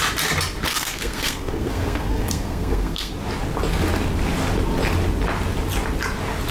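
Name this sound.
aluminium foil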